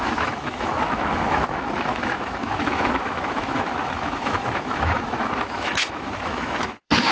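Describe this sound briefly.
Steady running noise of a passenger train heard from an open coach door: wheels rolling on the rails and wind rushing past the microphone, with a few sharp clicks.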